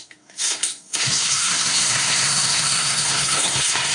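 Honda GC160 single-cylinder engine on a pressure washer being started by pull-start after a prime of fuel down the spark plug hole. It gives two loud bursts, then catches about a second in and runs steadily.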